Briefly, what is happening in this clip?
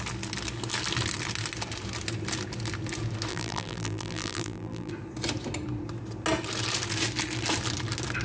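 Plastic snack multipack bag and small foil-wrapped chocolate bars crinkling and rustling in the hands as the bag is torn open and the bars are pulled out.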